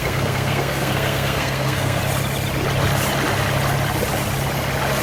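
A boat's engine running steadily with a constant low hum, with water and wind noise over it.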